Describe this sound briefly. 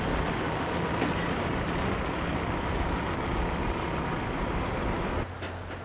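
Diesel semi-truck pulling a loaded lowboy trailer past at road speed: steady engine and tyre noise.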